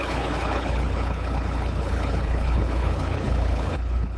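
Vintage car driving, heard from inside its open-sided cabin: steady low engine sound mixed with road noise.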